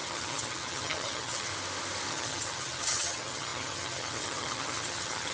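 Meat and chopped vegetables sizzling steadily as they fry in oil in a deep non-stick pan, with a brief sharper crackle about three seconds in. A low steady hum runs underneath.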